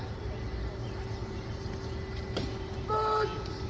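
Steady outdoor low rumble with a constant faint hum, a single sharp click a little past halfway, and a brief steady-pitched beep about three seconds in.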